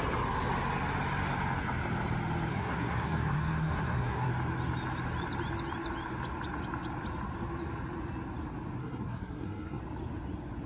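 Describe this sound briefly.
Several cars drive past close by, one after another.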